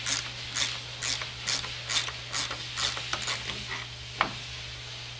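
Socket ratchet wrench worked back and forth on a bolt of a cast-iron printing press, its pawl clicking in quick bursts about twice a second; the strokes stop a little past halfway, with one last click shortly after.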